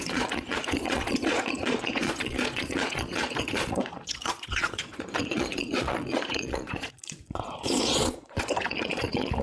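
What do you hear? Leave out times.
Close-miked slurping of thick, sauce-coated kalguksu noodles with wet chewing, in long stretches broken by short pauses.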